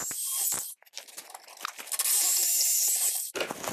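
Cordless drill with a 3/8-inch bit boring through a clamped stack of wooden boards, the motor whining under load as the bit cuts through. It runs twice: it stops about a second in and runs again from about two seconds until about three and a half seconds.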